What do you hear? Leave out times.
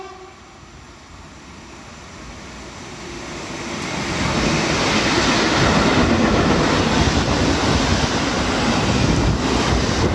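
Freight container train passing close by at speed.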